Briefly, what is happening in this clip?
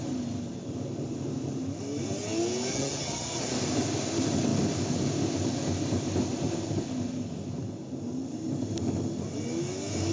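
Car driving on the road, heard from a camera on its front grille: steady, loud road and wind noise over the engine.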